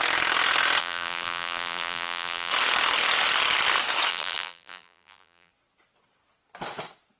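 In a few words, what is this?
impact wrench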